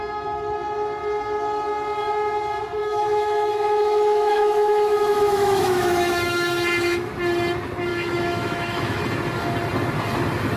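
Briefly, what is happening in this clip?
Locomotive horn of the New Delhi Rajdhani Express sounding one long, steady blast as the train approaches at speed.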